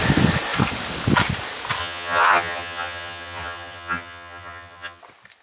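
Scattered short knocks and scuffs, one louder and sharper about two seconds in, growing fainter until they die away near the end.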